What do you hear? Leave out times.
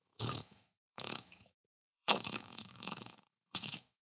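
A man drinking from a cup close to a microphone: five short sips and breaths.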